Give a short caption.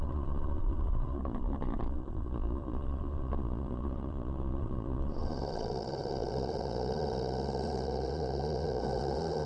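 Motorcycle engine running as the bike is ridden.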